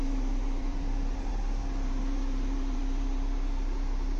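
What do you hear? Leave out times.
LiuGong single-drum road roller's diesel engine running as the machine drives over a dirt roadbed, a loud, deep, steady drone.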